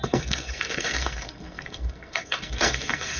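Hands pulling open the flaps of a taped cardboard shipping box: rustling and crinkling of cardboard, paper and tape, with scattered small clicks and one sharp knock about two and a half seconds in.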